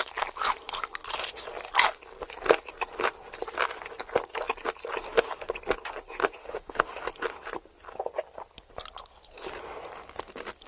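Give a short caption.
Close-miked crunching and chewing of crispy fried chicken: crackly bites into the battered crust and chewing.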